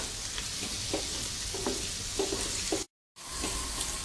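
Chopped onions sizzling in butter in a nonstick frying pan, sautéing toward the translucent stage, while a wooden spatula stirs them with scattered scrapes and taps against the pan. The sound drops out completely for a split second about three seconds in.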